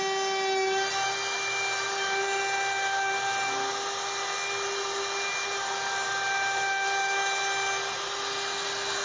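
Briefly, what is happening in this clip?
Handheld router with a slot-cutting bit running with a steady motor whine as it cuts a spline slot into the edge of the wood floorboards, with the sound of the bit chewing through the wood.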